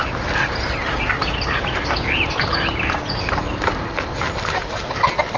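Chickens clucking and small birds chirping in a farmyard, short scattered calls, with a few sharp knocks; the loudest knock comes near the end.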